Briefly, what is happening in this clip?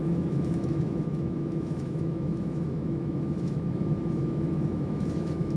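Steady cabin drone inside an Airbus A320 with its engines at low power: a low hum with a faint steady high whine above it.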